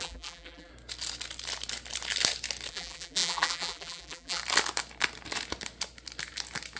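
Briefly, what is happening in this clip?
Foil trading-card booster pack wrapper being crinkled and torn open by hand.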